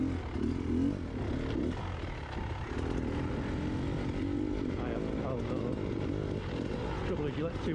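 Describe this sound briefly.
Trail motorcycle engine running as the bike rides over rough grass, its pitch rising and falling with the throttle.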